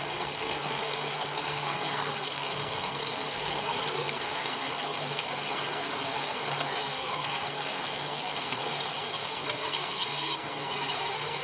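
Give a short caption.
3D F10 fiber laser marker deep-engraving a relief into aluminum: the scanning beam ablating the metal gives a steady, dense buzzing hiss, with a steady low hum underneath.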